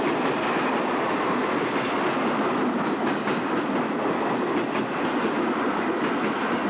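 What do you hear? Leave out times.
Passenger train carriages rolling past a station platform at close range: a steady rumble and rattle of the train, with occasional clicks of the wheels over rail joints.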